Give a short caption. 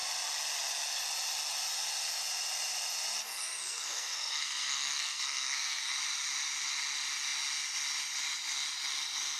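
Diesel farm tractor pulling a sled under full load.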